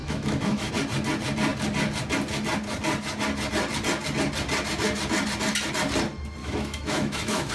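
Hand saw cutting a thin wooden panel, a steady run of quick back-and-forth rasping strokes with a short pause about two-thirds of the way through.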